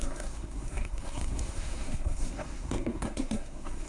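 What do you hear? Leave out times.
Close-miked mouth sounds of someone chewing a mouthful of naan bread and curry.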